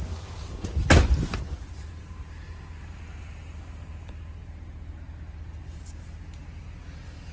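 Ford 6.2-litre V8 of a 2011 F-250 idling, a steady low rumble heard from inside the cab. A loud thump about half a second in.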